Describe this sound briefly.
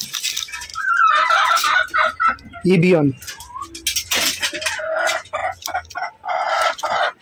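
Caged chickens clucking.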